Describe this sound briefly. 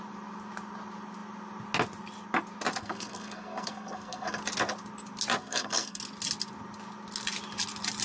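Irregular clicks and knocks of hard 3D-printed plastic parts being handled, pressed together and set down on a wooden desk.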